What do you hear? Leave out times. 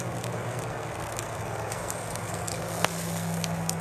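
Charcoal grill crackling with a steady hiss and a few sharp pops, over a steady low hum.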